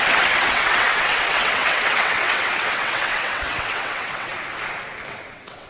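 Audience applauding a clean sword cut, steady at first, then fading away and dying out near the end.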